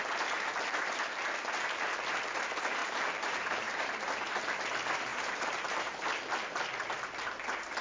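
Audience applauding: dense, steady clapping of many hands that thins out near the end.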